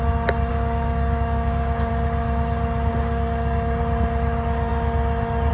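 Concrete line pump's engine running steadily, a constant low drone with a steady hum over it, and a short click about half a second in.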